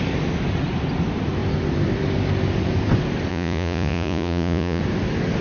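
Steady roadside traffic and vehicle engine noise, with a single short click about three seconds in.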